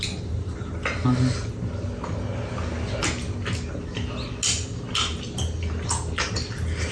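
Chopsticks clicking and scraping against a pan and dishes, with the mouth sounds of people eating tteokbokki rice cakes. The sharpest click comes about four and a half seconds in, and there is a brief low voice sound about a second in.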